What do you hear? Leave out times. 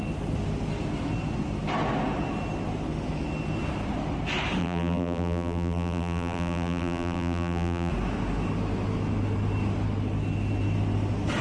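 Large diesel forklift running steadily in an enclosed steel vehicle deck, under a constant low machinery hum, with a few sharp metal knocks and clanks.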